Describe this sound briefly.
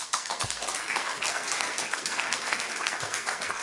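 Audience applauding.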